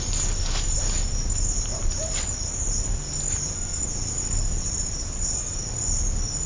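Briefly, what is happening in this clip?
Night insect chorus: crickets trilling in a continuous high, pulsing buzz, over a low rumble.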